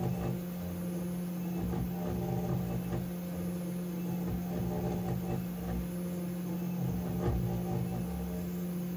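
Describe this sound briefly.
Spindle of a desktop CNC router running with a steady hum as a small end mill orbits and shaves a brass ejector pin flush in an aluminum mold, with uneven low cutting noise underneath.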